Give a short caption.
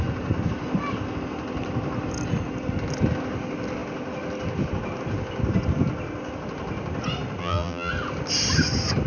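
A rotating amusement ride in motion: a steady mechanical hum with wind buffeting the microphone as it swings round, over faint voices.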